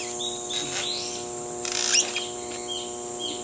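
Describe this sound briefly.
Small birds chirping and twittering.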